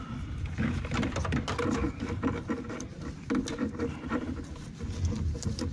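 Rubber air-intake duct and its plastic fittings being pushed and bent aside by gloved hands in a car engine bay: scattered clicks and knocks with light rustling.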